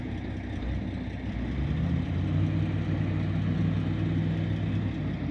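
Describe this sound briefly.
Komatsu WA470 wheel loader's diesel engine working, its note rising and falling several times as it revs up and eases off, with a few faint knocks.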